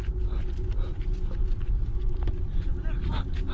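Low, steady rumble of wind and handling noise on a handheld camera's microphone as the person carrying it runs across a wet parking lot, with a faint steady hum underneath.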